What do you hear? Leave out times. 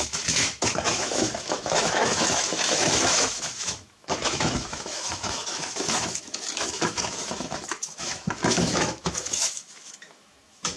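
Cardboard model-kit box being opened and its paper contents handled.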